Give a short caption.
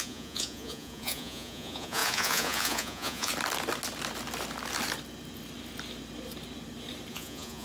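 Close-up eating sounds: chewing a mouthful of food.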